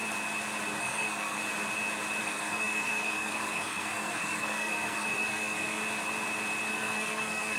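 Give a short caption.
Electric countertop blender running at a steady speed, blending a banana, milk and ice smoothie, with a constant high-pitched motor whine over the churning of the liquid.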